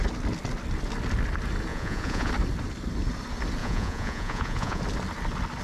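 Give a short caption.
Mountain bike riding over a rocky, technical trail: a steady rumble of tyres on rock, broken by frequent sharp knocks and rattles from the bike.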